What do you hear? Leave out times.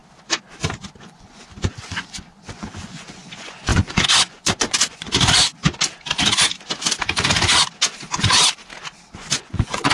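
Irregular clattering, scraping and knocking of tools and metal and plastic parts on a workbench as a Stihl FS55 two-stroke string trimmer is taken apart, in uneven runs with short pauses.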